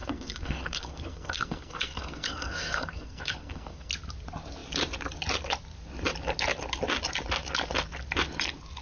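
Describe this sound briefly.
Close-miked chewing of rice and spicy kimchi: a steady run of small wet clicks and crunches.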